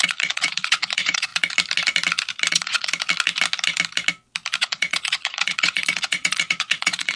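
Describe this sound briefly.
Fast, continuous typing on a compact mechanical keyboard: a dense run of key clacks at about 90 words a minute.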